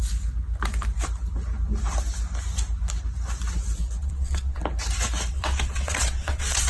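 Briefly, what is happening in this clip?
Glossy magazine pages handled and turned by hand.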